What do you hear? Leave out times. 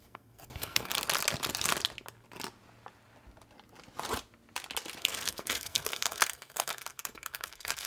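Parchment baking paper crinkling and tearing as it is peeled away from the sides of a chilled baked cheesecake, in two spells of crackly rustling.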